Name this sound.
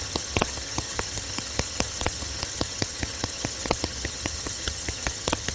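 ticking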